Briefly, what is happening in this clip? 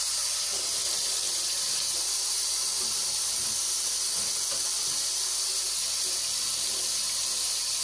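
Water from a sink tap running steadily into a container with detergent.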